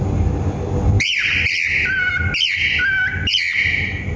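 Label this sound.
cockatiel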